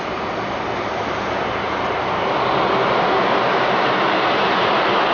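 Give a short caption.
Airbus A330-200's Rolls-Royce Trent 700 turbofan engines running at low power during pushback.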